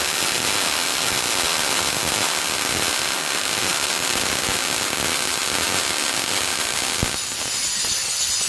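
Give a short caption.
MIG welder crackling steadily as it runs a weld along the seams of a steel steering-wheel rim built from welded slices.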